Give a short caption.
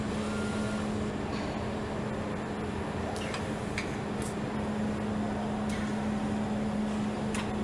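Assembly-line machinery running: a steady machine hum with scattered clicks and knocks from automated stations.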